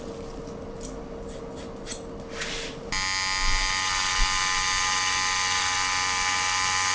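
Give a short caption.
Hair being cut off the head.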